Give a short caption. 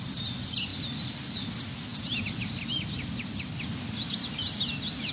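Small songbirds chirping and twittering in quick clusters of short high notes throughout, over a steady low rumble of wind.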